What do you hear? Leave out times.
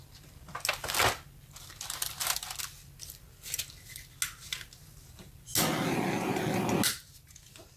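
Handling noises: crinkling and rustling with a few light knocks.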